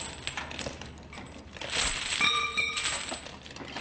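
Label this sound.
metal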